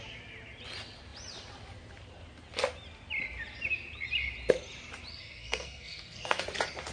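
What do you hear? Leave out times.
Garden trowel scooping potting soil and knocking against pots, making a series of scattered sharp taps and scrapes.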